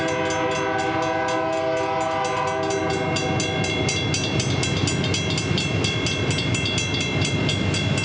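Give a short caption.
Union Pacific diesel freight locomotive's air horn sounding a chord of several notes in separate blasts.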